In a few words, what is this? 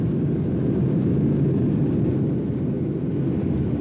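airliner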